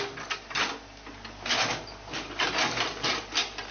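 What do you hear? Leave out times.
Komatsu PC120-6 hydraulic excavator at work: its diesel engine runs steadily.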